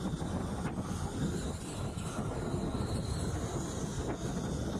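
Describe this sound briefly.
Long-handled gas roofing torch burning steadily with a loud, even rushing noise, strongest in the low end, as it heats a torch-on bitumen membrane roll.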